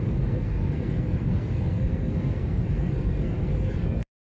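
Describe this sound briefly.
Jet airliner cabin noise during takeoff and initial climb: the steady loud sound of the turbofan engines and airflow heard from inside the cabin, with a faint steady hum.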